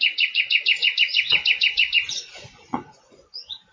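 Bird-like chirping: a fast, even run of about fifteen identical high chirps, some seven a second, lasting about two seconds, then a few fainter scattered chirps and a couple of soft knocks.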